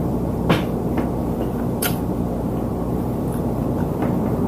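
Chicken wing being eaten by hand: a few sharp mouth clicks and smacks, the loudest a little under a second in and about two seconds in, over a steady low hum.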